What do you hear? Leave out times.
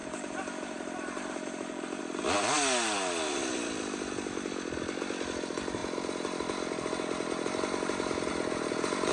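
Ironhorse-built hybrid Husqvarna chainsaw running at full throttle while bucking a large log.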